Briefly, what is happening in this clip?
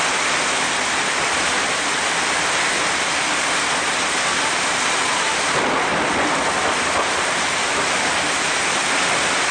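Heavy rain pouring steadily on leafy trees: a dense, even hiss.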